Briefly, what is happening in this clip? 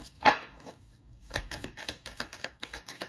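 A deck of reading cards being shuffled by hand: a run of rapid card flicks.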